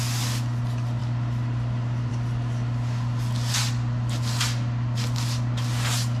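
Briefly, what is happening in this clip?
Paintbrush stroking gloss paint along trim into a ceiling corner.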